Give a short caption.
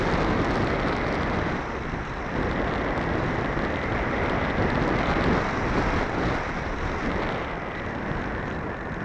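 Steady rushing wind noise from air streaming over the microphone of a camera carried on an RC glider in flight.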